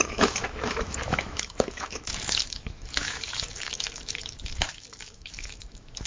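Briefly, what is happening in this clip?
Close-miked chewing of a mouthful of jjajangmyeon (black bean noodles): wet smacking and crunching mouth sounds.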